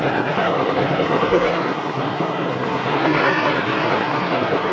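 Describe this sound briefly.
Passenger train rolling steadily across a steel girder bridge: a continuous running noise of wheels on rail, with no distinct beat.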